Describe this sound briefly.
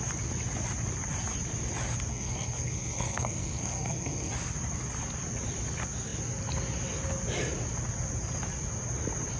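A steady, high-pitched chorus of crickets with no break, over a low steady rumble.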